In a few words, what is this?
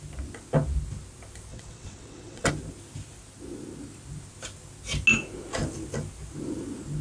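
wooden parts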